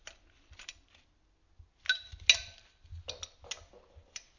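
Hand tools clicking and clinking on metal as the cylinder head nuts of a BMW R100 boxer engine are tightened, a handful of separate sharp strikes, the loudest between one and a half and two and a half seconds in.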